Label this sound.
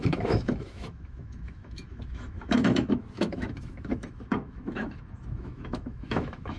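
control arm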